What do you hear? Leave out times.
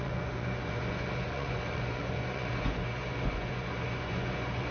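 Spindle shaper with a power feeder starts up and runs steadily as oak flooring boards are fed through it to have their grooves cut.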